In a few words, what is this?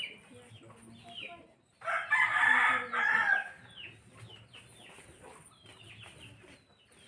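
rooster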